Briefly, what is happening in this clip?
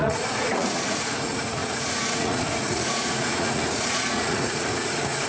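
Continuous rasping noise of shipyard machinery, steady and loud.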